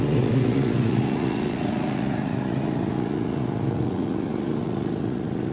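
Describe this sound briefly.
A motor engine running steadily and loudly.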